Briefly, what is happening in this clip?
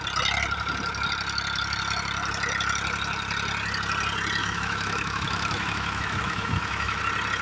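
Powertrac Euro 47 tractor's diesel engine running steadily under load while pulling a nine-tine cultivator through the soil.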